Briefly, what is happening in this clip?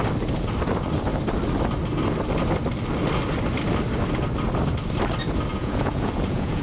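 Mahindra CJ3B jeep driving, heard from the open-top cabin: steady engine and road noise with frequent small rattles and knocks.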